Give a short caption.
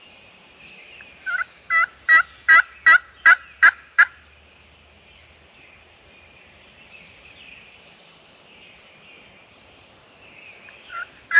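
Pot-style friction turkey call worked with a striker, giving three runs of sharp hen yelps of about ten to twelve evenly spaced notes each.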